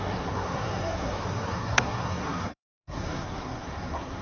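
Steady outdoor city background noise heard from high up, a hiss and low rumble of distant traffic and wind. There is a single sharp click about two seconds in, and a brief complete dropout just under three seconds in.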